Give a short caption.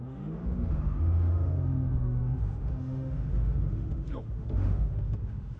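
Toyota GR Corolla's turbocharged 1.6-litre three-cylinder engine revving hard under full acceleration, heard from inside the cabin.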